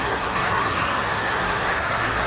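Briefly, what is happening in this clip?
Diesel multiple unit running along the line, a steady rumble of engine and wheels on the rails with rushing air at the open window.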